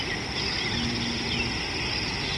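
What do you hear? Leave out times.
Insects droning steadily at a high pitch.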